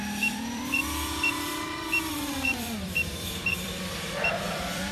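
FPV racing quadcopter's brushless motors and propellers whining as recorded by the onboard camera. The pitch climbs as the throttle is pushed, holds briefly and falls back to a lower steady whine. A short high beep repeats about twice a second over it and stops near the end.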